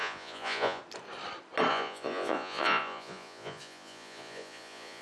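A small ceramic plate and utensils clinking and knocking against the plastic salad bowl and table, a string of short sharp clinks with the loudest about two and three seconds in. After that, cola is poured faintly into a glass jar mug.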